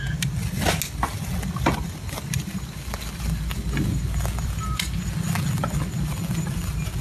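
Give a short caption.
Several sharp clicks from a hand-held lighter as two 12-inch gold sparklers are lit.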